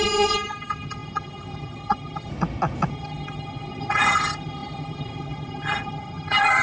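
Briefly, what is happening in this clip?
A horn plugged into a ute's trailer socket honking in single-tone blasts.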